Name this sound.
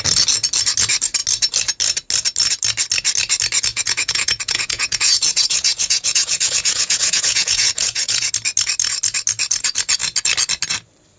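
brush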